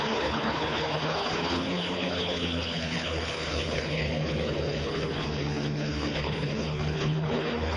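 A pack of speedway motorcycles racing at full throttle, their 500 cc single-cylinder methanol engines making a loud, continuous blare. The pitch sags slightly and climbs again as the riders go through the bend.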